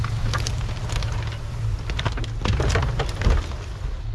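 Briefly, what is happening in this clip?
Toyota Tundra pickup's engine running with a steady low hum.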